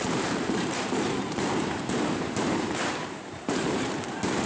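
A long string of firecrackers going off in a dense, continuous crackle of rapid bangs, with louder surges every half second or so.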